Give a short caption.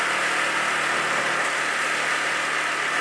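Motor vehicle engine running steadily at low speed, its pitch drifting slightly up and down.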